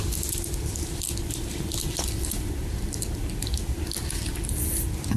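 A communion wafer being chewed: faint, scattered crunching clicks.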